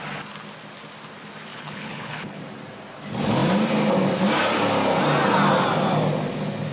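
Chevrolet Avalanche's OHV V8 exhaust running at a steady idle, then revved several times about halfway through, the pitch rising and falling with each blip. The engine is running on its freshly replaced cylinder head, fitted to cure a misfire that made it shake.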